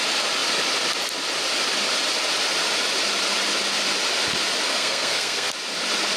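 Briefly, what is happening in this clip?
Steady rush of water from a nearby torrent.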